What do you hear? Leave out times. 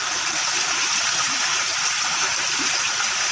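Shallow stream flowing fast, a steady rushing of water.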